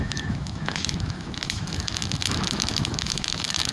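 Brush-pile fire of dry branches and twigs burning, crackling with irregular sharp pops; one louder pop comes about a second in.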